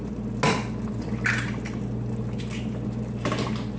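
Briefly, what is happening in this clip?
Kitchen food preparation at a counter.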